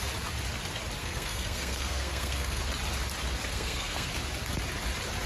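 Steady rain falling on leaves and leaf litter, with a few faint ticks of single drops.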